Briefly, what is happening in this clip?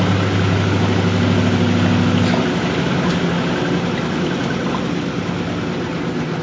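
Siemens Siwamat 960 washing machine in an interval spin.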